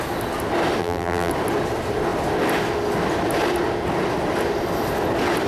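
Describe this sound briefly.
JR Chuo Line electric commuter train heard from the cab, its motors whining and rising in pitch as it gathers speed, wheels clicking over rail joints.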